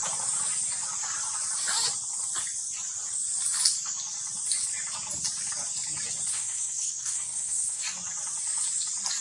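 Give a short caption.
Steady high-pitched insect drone with scattered faint clicks.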